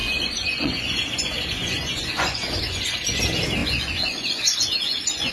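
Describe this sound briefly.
European goldfinches twittering and chirping continuously, a fast run of high, rapid notes, with a few short sharp knocks.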